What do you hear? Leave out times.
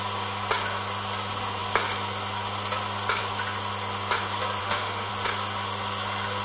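Vibratory bowl feeder running.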